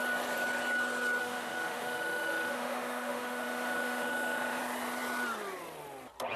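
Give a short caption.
Branco BSA 800C 2000 W electric leaf blower running in blower mode: a loud, steady motor whine over rushing air.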